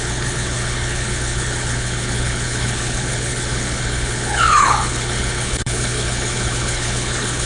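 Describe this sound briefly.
A steady low hum runs throughout.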